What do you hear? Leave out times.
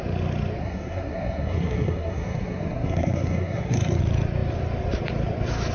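Domestic cat purring close up.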